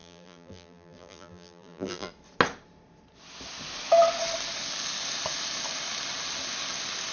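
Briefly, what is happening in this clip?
A knife chops spring onions on a wooden cutting board, a run of sharp knocks.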